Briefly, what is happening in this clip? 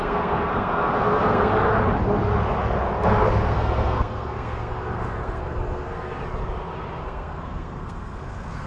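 A motor vehicle passing by: engine and tyre noise with an engine tone that slowly falls in pitch.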